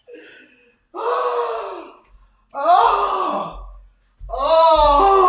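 A man's voice letting out three long, breathy, wavering bursts of barely held-in laughter in a row, each about a second long.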